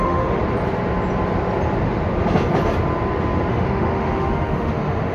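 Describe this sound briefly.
Tobu 10030 series electric train running steadily, heard from inside a passenger car: a constant rumble of wheels on rail with a steady motor and gear whine and a few light rail-joint clicks.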